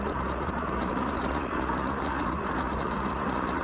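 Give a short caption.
Race buggy's engine heard from inside the cockpit at full racing effort, the revs climbing and dropping again and again with throttle and gear changes. Rumble and wind noise run underneath.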